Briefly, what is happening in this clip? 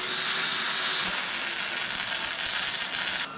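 Welding: long stretches of steady crackling hiss.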